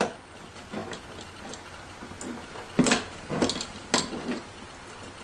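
Scattered light clicks and taps, several spaced irregularly over a few seconds, from stripped wires being fitted into the screw terminals of a relay module.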